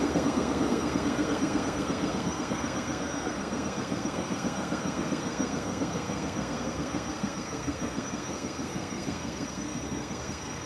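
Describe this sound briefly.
RTA Blue Line light-rail car running on the track, its rumble slowly fading as the train slows.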